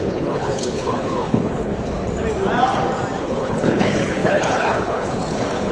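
Indistinct chatter of several people echoing in a large gymnasium, with a few sharp knocks, one about a second in and a louder one near the middle.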